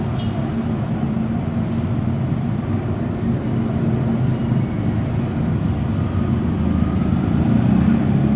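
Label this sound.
traffic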